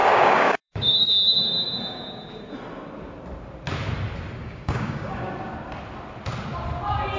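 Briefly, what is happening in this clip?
Volleyball rally in a reverberant sports hall: players and spectators shouting and calling, with sharp thuds of the ball being struck and hitting the court floor.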